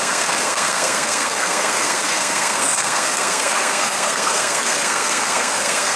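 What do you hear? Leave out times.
Steady rain falling, an even hiss.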